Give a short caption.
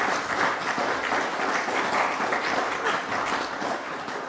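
Audience applauding.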